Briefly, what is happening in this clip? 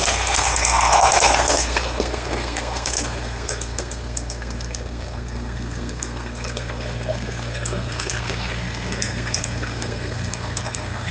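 O gauge model train running on 027 tubular three-rail track: irregular light clicking and clacking as the wheels cross the rail joints.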